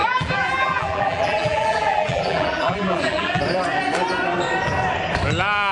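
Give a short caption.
Basketball game in a sports hall: a ball bouncing repeatedly on the wooden court amid players' and coaches' shouts and calls.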